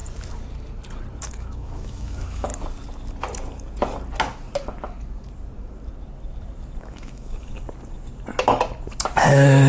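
Close-up eating sounds: chewing and small wet mouth clicks while drinking soda from a can. About eight and a half seconds in there is a sharp click, then near the end a short, loud voiced sound from the eater.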